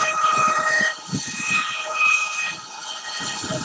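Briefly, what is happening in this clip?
CNC router carving wood with a router bit.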